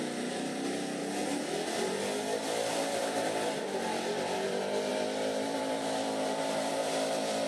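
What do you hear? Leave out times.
Gasoline engine of a Chevy pickup at full throttle pulling a truck-pull sled, its pitch falling and climbing again several times as it runs.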